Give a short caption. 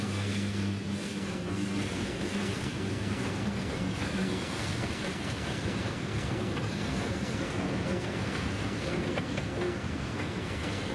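Diesel locomotive running close by, a steady low engine drone over the rolling noise of the train's wheels on the rails.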